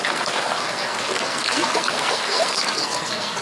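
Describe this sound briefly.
Shallow river current flowing and gurgling, with many small trickles and splashes.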